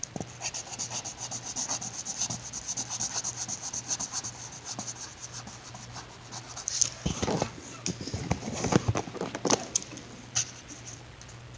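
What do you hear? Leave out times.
Green marker scratching faintly on colouring-book paper in repeated strokes.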